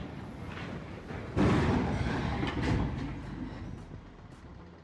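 Truck-mounted mobile crane toppling over into an excavation pit: a sudden heavy crash about one and a half seconds in, then crashing and rumbling that dies away over the next couple of seconds.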